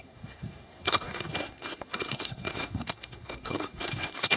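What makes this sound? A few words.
metal detector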